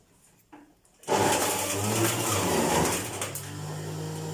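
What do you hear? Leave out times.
Electric juice extractor juicing carrots: a few light knocks as pieces drop into the chute.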